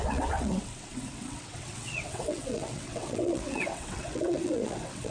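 Domestic pigeons cooing softly in several wavering phrases, with three short high falling peeps between the coos.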